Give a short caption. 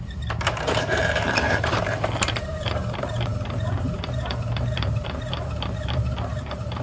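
Epson L220 inkjet printer working on a thick card sheet. First comes a short stretch of louder mechanical noise.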